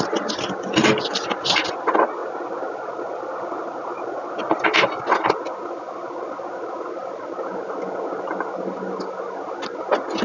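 A few scattered light clicks and taps of small parts being handled as wires are soldered onto a rechargeable battery's terminals, over a steady faint background hum.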